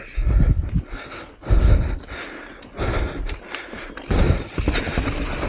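Mountain bike riding fast down a rooty, rocky dirt trail: the bike rattling and clattering over roots and loose rocks, with several heavy low thumps as it drops over them.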